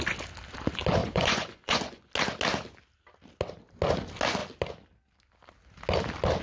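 Pistol fired in rapid strings of shots, mostly close pairs and quick runs, with two short pauses of about a second between strings, about two and a half and four and a half seconds in.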